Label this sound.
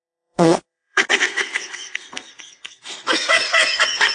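laughter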